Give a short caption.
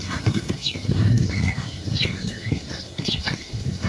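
Hoofbeats of a pony cantering on a sand arena, a run of dull, uneven thuds.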